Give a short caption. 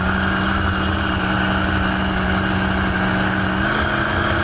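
Supercharged V8 with open chrome exhaust headers driving a boat at speed, a loud steady engine note whose revs waver a few times.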